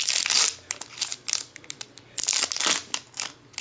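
Foil wrapper of a Panini Chronicles football card pack crinkling as it is pulled open and handled: a dense rustle of crinkling at the start, then scattered crinkles and crackles, with a stronger bunch near the end.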